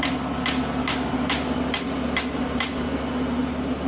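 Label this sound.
tractor engine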